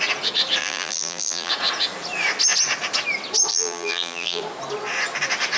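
Nightingale singing: rapid phrases of loud, sharp high notes, clicking rattles and short downward whistles, broken by brief pauses.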